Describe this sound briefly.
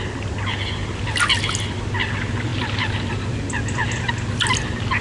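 Wetland ambience.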